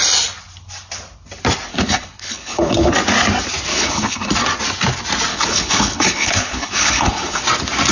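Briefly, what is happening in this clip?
Corrugated cardboard shipping box being opened and handled: flaps pulled back and cardboard rubbing and scraping on cardboard and on a wooden countertop, with irregular knocks and clicks.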